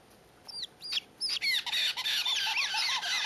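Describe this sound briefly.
Baby caique chicks screaming.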